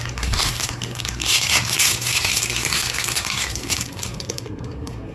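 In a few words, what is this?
cat toy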